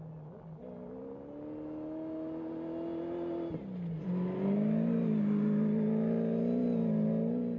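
A quad's engine briefly, then a rally-raid buggy's engine revving up with rising pitch. Its pitch drops sharply at a gear change a little after three and a half seconds in, then it holds high revs until the sound cuts off abruptly near the end.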